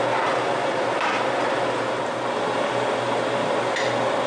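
Kitchen cookware and utensils clinking four times over a steady hiss, the loudest clink about half a second in and two more near the end.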